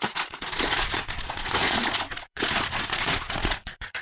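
Small plastic bags of diamond-painting drills crinkling as they are handled, with a brief pause about halfway and a few sharp clicks near the end.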